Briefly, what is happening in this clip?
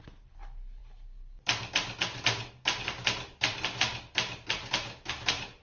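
Manual typewriter being typed on.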